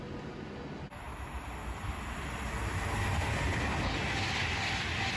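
Avanti West Coast Class 390 Pendolino electric train approaching along the platform and running past, its rush and wheel rumble growing over a couple of seconds to a peak as the front arrives, then staying loud. A sudden cut about a second in ends the quieter sound of a train standing at the platform.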